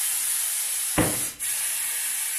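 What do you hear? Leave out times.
Compressed air hissing from a tyre changer's pneumatic bead breaker in three long spells as it presses the tyre's bead off the wheel rim.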